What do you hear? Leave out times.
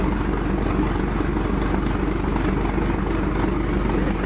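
Engine of a 1917 Holt 120 crawler tractor running steadily at a constant speed, held a bit fast for its new, stiff tracks.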